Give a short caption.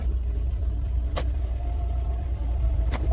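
Sewing machine running steadily with a low hum and a fast rattle of stitching as lace is fed under the needle.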